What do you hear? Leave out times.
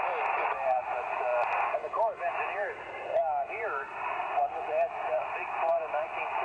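Elecraft KX2 transceiver's speaker playing distant single-sideband voices from the 20-metre band, thin and narrow-sounding over steady hiss.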